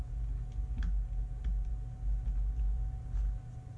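Steady low rumble with a faint steady hum, and a few faint light clicks about a second in and again shortly after as small parts of a revolver's grip are handled.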